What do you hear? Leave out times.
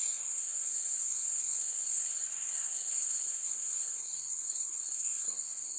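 Insect chorus.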